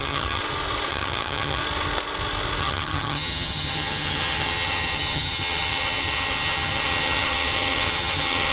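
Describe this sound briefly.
A steady, motor-like whirring drone with a high whine.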